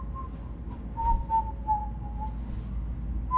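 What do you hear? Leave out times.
A person whistling a short tune in three phrases, the notes sliding and falling in pitch, over a low steady rumble with a few scattered clicks and knocks.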